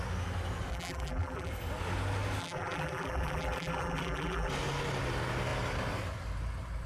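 Hummer H1's engine working hard as the truck climbs a steep rocky hill. It revs up about two seconds in, holds there for a few seconds with a slight rise in pitch, then eases off near the end.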